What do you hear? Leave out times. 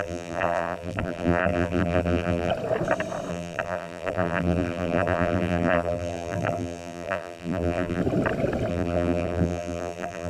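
A scuba diver breathing through his regulator, heard underwater.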